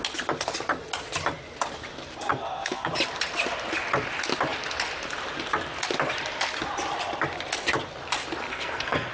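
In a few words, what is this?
table tennis ball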